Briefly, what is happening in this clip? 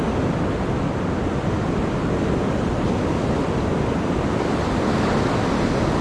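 Ocean surf breaking and washing up a sandy beach as a steady wash of noise, with wind buffeting the microphone.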